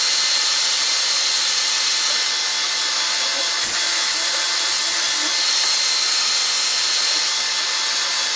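Milling machine spindle drilling through-hardened steel chuck jaws with a 2.5 mm carbide drill: a steady hiss with a constant high whine.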